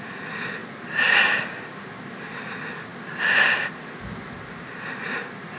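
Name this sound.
breathing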